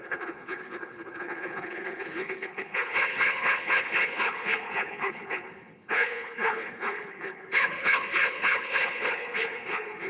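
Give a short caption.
A hand-held duck call blown to imitate a mallard hen. It gives three long runs of rapid, evenly repeated quacks.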